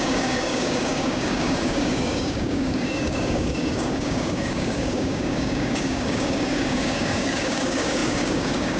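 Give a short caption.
Norfolk Southern double-stack intermodal freight train rolling past close by: a steady, loud rumble of steel wheels on rail, with faint high wheel squeals now and then.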